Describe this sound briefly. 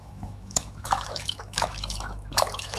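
Close-miked wet mouth sounds: fingers being licked clean of soup and lips smacking, a scattering of short, sharp, wet clicks and smacks.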